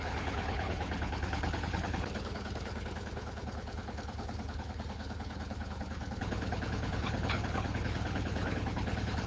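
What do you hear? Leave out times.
Small diesel engine of an Escort Steeltrac 15 mini tractor running steadily just after being started.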